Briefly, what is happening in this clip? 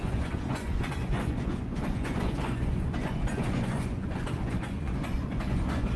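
Canadian National freight train of empty open-top hopper and gondola cars rolling past at close range. A steady, loud rolling noise of steel wheels on rail is laced with constant clickety-clack and knocks from the wheels and couplers.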